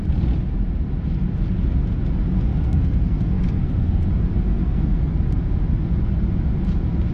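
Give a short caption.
Steady low rumble of a car driving, road and engine noise heard from inside the cabin, with a few faint clicks.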